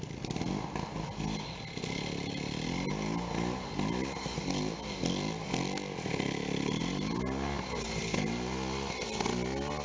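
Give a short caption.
Vintage trials motorcycle engine revving in short bursts, its pitch rising and falling over and over as the throttle is worked through a slow, steep off-road section.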